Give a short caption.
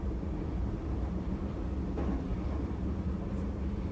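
Berlin U-Bahn F-type train running on the U8, heard from the driver's cab: a steady rumble of wheels on rails with scattered clacks over rail joints.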